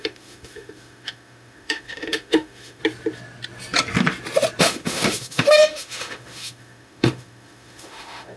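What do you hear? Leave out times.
A hand screwdriver driving self-tapping screws into 3D-printed plastic parts, with scattered clicks, creaks and clunks as the parts are handled.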